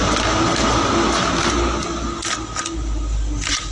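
Paper rustling with several light clicks and snaps as a handheld paper dragon puppet is waved and worked, over a steady faint hiss.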